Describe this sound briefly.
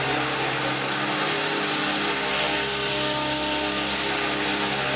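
Align T-Rex 600 radio-controlled helicopter in an Airwolf scale fuselage in flight: a steady high-pitched whine of the drivetrain over the whir of the main and tail rotors, holding one speed throughout.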